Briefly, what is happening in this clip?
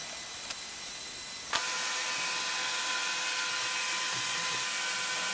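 Cordless drill/driver running in a few short bursts, driving screws into drywall, over the steady hum of a box fan.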